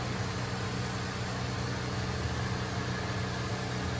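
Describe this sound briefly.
Corded electric hair clippers running with a steady low buzz.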